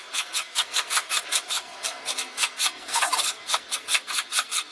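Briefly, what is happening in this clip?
Scissor jack being cranked to lift a car.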